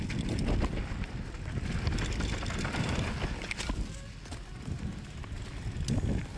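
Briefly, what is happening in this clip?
Mountain bike ridden down a dirt trail: wind rushing over the microphone and tyre noise from the ground, with scattered clicks and knocks from the bike over rough terrain.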